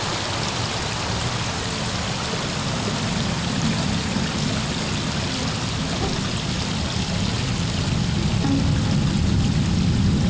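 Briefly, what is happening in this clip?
Steady rushing of flowing water, like a stream running.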